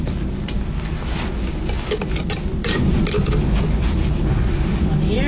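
A few short clicks and knocks of flood-light fixtures being handled and set in place, over a low steady rumble.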